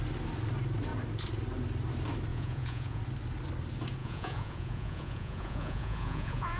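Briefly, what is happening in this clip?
A vehicle engine running close by on the street.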